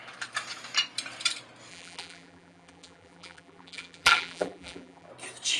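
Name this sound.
clatter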